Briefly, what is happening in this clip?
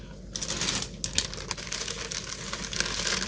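Close-up chewing of a mouthful of crunchy Kellogg's Special K Pumpkin Spice cereal in milk.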